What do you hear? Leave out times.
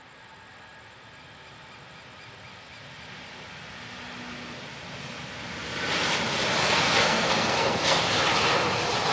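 Airbus A330-300's Rolls-Royce Trent 700 turbofans at takeoff power as the jet rolls down the runway past the listener.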